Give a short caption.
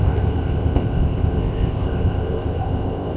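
Electric commuter train heard from inside the car as it brakes into a station.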